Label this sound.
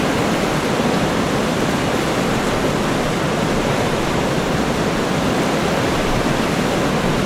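water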